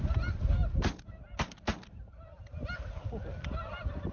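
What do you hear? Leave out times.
A flock of snow geese calling, with many overlapping honks going on continuously.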